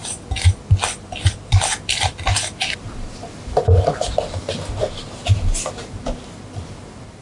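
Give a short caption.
Granulated sugar poured from a bag into a glass bowl, a sandy hiss with taps.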